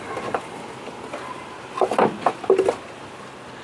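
Wooden beehive frame knocking and scraping against the wooden hive box as it is pried loose and lifted out, with a few faint clicks first and then a short cluster of knocks and scrapes about two to three seconds in.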